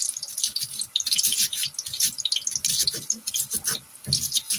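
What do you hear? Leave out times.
A stone pestle pounding and grinding raw shallots, garlic, ginger and coarse salt in a stone cobek mortar: irregular wet crunching and stone-on-stone tapping.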